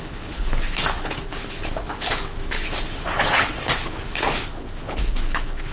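Sheets of paper being handled and slid across a desk, a string of short, irregular rustles and scrapes.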